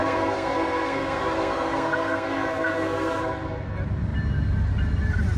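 Norfolk Southern diesel freight locomotive's air horn, several notes at once, blowing a long blast that stops just before four seconds in and starts again near the end. Underneath is the low rumble of the locomotives passing the crossing.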